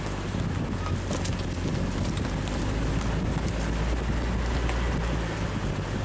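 Off-road vehicle's engine running at a steady low hum while riding, with wind buffeting the microphone and scattered clicks and knocks from the bumpy trail. The engine hum eases a little near the end.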